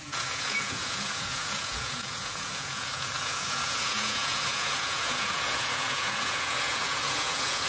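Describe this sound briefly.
Mackerel fillets and eggplant wedges sizzling steadily in a frying pan.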